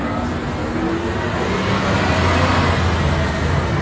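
Street traffic noise: a passing vehicle's engine and tyre rumble swells toward the middle and eases near the end.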